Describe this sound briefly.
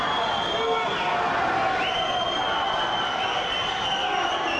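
Spectators cheering and shouting during a swim race in an indoor pool hall.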